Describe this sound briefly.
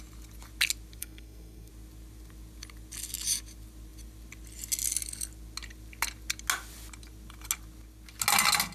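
Intermittent small handling sounds of slime-making materials: eyeshadow scraped from a plastic palette, short rustles and scrapes, and a few sharp clicks and taps with quiet gaps between, over a steady low hum.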